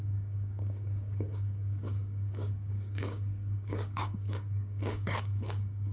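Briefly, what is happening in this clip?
Close-up mouth sounds of a man chewing a raw fat green chili (cabe gendut).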